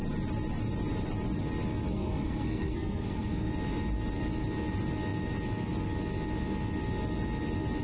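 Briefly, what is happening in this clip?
Jet airliner engines at takeoff thrust heard from inside the passenger cabin during liftoff and initial climb: a loud, steady rumble with steady high whining tones over it.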